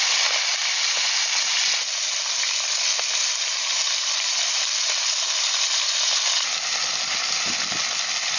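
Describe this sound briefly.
Chopped bell peppers and onion frying in a cast iron skillet.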